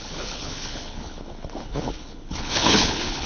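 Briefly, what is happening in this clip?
Cardboard boxes and plastic packaging being shifted and crinkled by hand while rummaging through a dumpster, in three louder bursts of rustling with a few knocks between.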